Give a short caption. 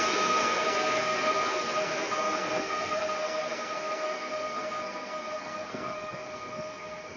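Pesa Elf EN76 electric multiple unit rolling past along the platform as it departs.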